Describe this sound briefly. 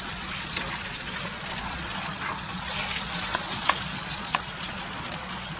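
Eggs frying in oil and tomato paste in a steel pan over a grill, sizzling steadily.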